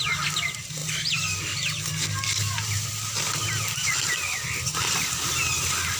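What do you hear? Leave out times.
Hand sickle cutting clumps of green fodder grass at the base, a sharp snip with each stroke at uneven intervals, with birds chirping.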